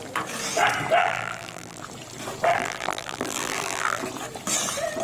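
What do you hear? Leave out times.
A metal ladle stirring thick curry in a steel pot, with a few light clinks against the pot. Over it an animal calls in short bursts, a couple at a time, several times.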